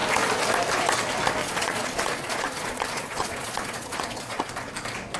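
A hall full of students applauding, with one loud clapper close by keeping an even beat of about two and a half claps a second. The applause fades away over about six seconds.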